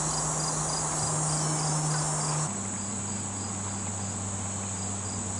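High, steady insect chirping, with small regular pips, over a low steady hum that changes pitch about two and a half seconds in.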